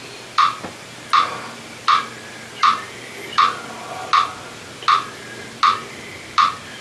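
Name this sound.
metronome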